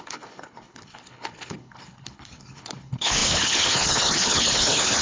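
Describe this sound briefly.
Light clicks and knocks as a cordless electric ratchet is fitted onto a bolt head.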